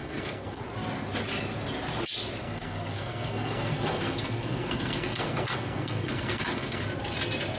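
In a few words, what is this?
budgerigar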